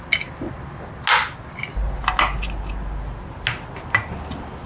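Small metallic clicks and taps of a flat-blade screwdriver and loose screws against the aluminium body of a Dellorto DHLA carburettor as its air bleed screws are taken out. About half a dozen scattered clicks, the loudest about a second in.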